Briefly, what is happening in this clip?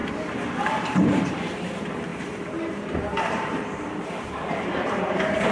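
Ice hockey play in an arena, with a few sharp knocks.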